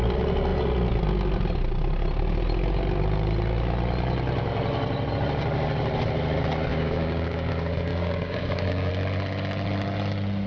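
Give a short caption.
Conqueror armoured recovery vehicle's Rolls-Royce Meteor V12 petrol engine running loud as the tank drives off fast, its pitch rising and falling with gear changes and throttle. The steel tracks clatter over the wet road.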